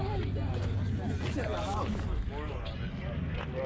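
Indistinct talk of several people nearby, with no clear words, over a steady low hum.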